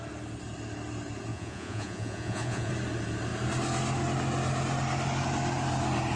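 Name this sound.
SUV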